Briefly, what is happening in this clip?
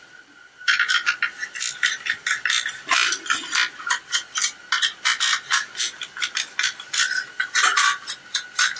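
Hand screwdriver turning small screws out of a thin sheet-metal hard-drive bracket.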